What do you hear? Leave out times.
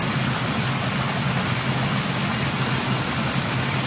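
General Electric CF34-8E5 turbofan engines of an Embraer ERJ-175 running as the jet taxis and lines up for takeoff: a steady jet hiss with a high whine and a low hum underneath.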